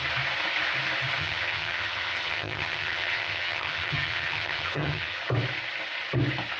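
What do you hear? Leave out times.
Meat frying in a pan of hot oil on a gas stove, a steady sizzle.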